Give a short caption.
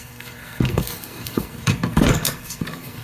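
Metal clamps being handled and fitted to a glued-up wooden block: a scatter of metallic clinks and knocks.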